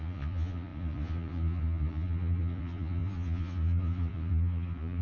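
Intercity coach bus engine running with a low, steady rumble, heard from inside the cabin at the front near the driver.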